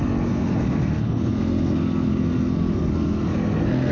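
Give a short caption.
Dirt bike engine running under load, revving up and falling back again and again as the rider works the throttle along a sandy trail, heard close up from the bike being ridden.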